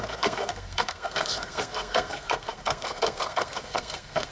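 Rapid back-and-forth sawing strokes, about four or five a second, as a blade cuts through a Land Rover Discovery 3 air-suspension air line near the compressor's brass fitting. The line is being cut with the system still undrained.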